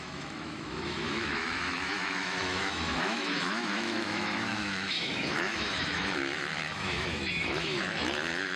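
Several 250cc motocross bikes racing, their engines revving up and dropping off again and again as the riders work the throttle through corners and jumps. The sound gets louder about half a second in.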